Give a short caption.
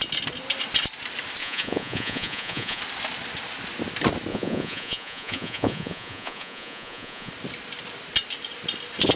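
Light metallic clinking and rattling of an engine hoist's chains and the hanging engine as it is lowered into the engine bay.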